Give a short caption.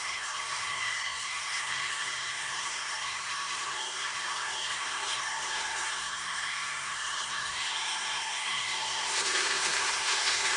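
Remington Wetech PF7580 foil shaver running with a steady buzz while shaving stubble.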